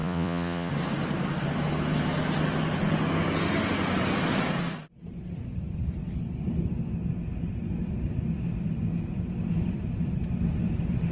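Loud, steady rush of tornado wind and rain that cuts off abruptly a little before halfway, followed by a quieter low rumble of storm wind and rain heard through glass.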